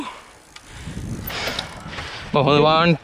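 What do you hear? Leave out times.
Drawn-out wordless vocal sounds.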